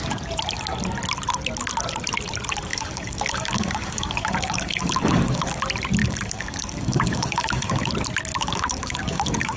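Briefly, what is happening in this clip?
Shallow water flowing and splashing over stones: a steady trickling with constant small irregular splashes and occasional low gurgles.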